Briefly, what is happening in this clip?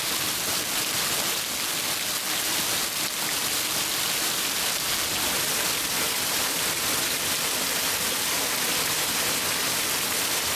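Torrential rain pouring down, a steady, dense hiss throughout.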